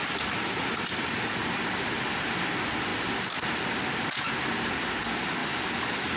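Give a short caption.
Scattered plastic clicks and taps from handling a disassembled toy RC car's shell, wiring and gearbox, over a steady background hum.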